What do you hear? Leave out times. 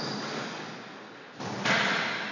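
A squash rally: the ball cracking off rackets and the court walls.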